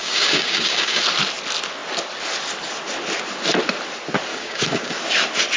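Rustling, then a few irregular sharp knocks, the loudest about two thirds of the way in.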